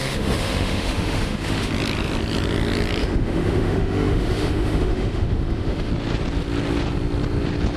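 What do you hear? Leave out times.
Several small pit-bike engines running and revving, their pitch rising and falling as the riders throttle up and ease off.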